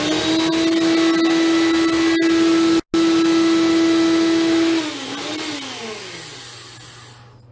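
Small countertop electric blender running at full speed, chopping cauliflower florets into rice: a loud whirr with a steady high whine. It cuts out for an instant about three seconds in, then slows with falling pitch from about five seconds and stops shortly before the end.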